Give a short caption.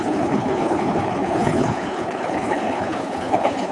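Sri Lanka Railways diesel train horn.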